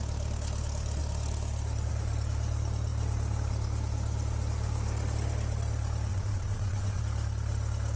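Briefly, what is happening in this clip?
Single-engine light aircraft's piston engine and propeller running steadily at low taxi power, heard inside the cabin.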